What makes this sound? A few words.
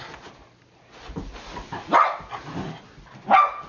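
dog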